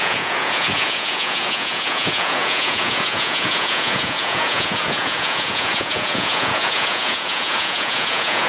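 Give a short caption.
Can conveyor line carrying oval sardine cans, running with a loud, constant machine noise and a dense, rapid clatter of metal cans rattling against each other and the guide rails.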